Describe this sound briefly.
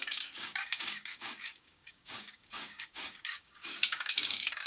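Aerosol can of wax spray being shaken hard.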